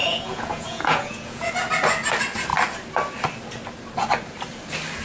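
Cardboard phone retail box being handled: scattered light taps, clicks and scrapes as the sleeve and lid are worked off, the sharpest tap about half a second in.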